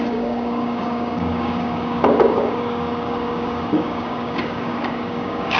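Industrial thickness planer running without load, a steady hum, with a sharp wooden knock about two seconds in. Near the end the planer starts cutting a Douglas fir plank, and the sound jumps to a much louder, dense cutting noise.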